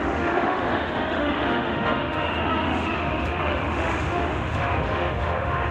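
Twin General Electric TF34 turbofan engines of an A-10 Thunderbolt II flying a high-G turn: a steady, loud jet roar with a high whine that slowly falls in pitch.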